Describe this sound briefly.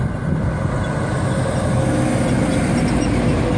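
Diesel engines of heavy-haulage prime movers running as an oversize convoy drives past, with tyre and road noise.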